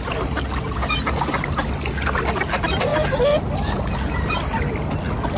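A mixed flock of whooper swans, mallards, tufted ducks and gulls splashing and jostling on the water, with many small splashes and scattered short high calls. A brief wavering call comes about three seconds in.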